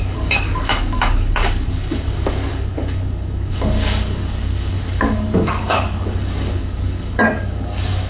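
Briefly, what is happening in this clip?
Kitchen clatter at a nonstick wok: scrapes and clicks of a wooden spatula and a plate as chopped onion and garlic go into hot olive oil, with a light sizzle.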